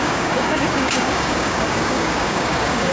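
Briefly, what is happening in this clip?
Indistinct chatter of nearby people over a steady outdoor background rush.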